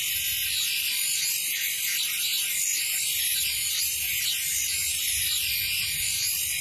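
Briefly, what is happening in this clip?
Spectacle lens being ground by hand against the water-fed spinning wheel of a manual lens grooving machine.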